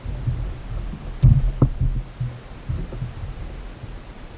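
Low, irregular thumps and knocks on a plastic kayak as a largemouth bass is fought and landed, with a low rumble under them. The loudest is a sharp knock about one and a half seconds in, followed by a smaller one.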